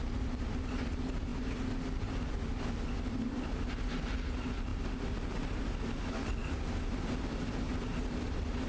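LINK Train, a cable-hauled airport people mover, running steadily along its elevated guideway, heard from inside the car: a continuous rumble with a constant low hum.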